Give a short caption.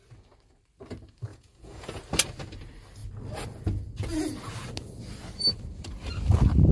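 Wheel loader cab door being worked.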